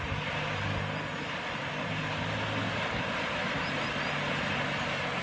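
Toyota FJ Cruiser's engine running steadily at low revs as the SUV wades through a river, with water rushing and splashing around its wheels.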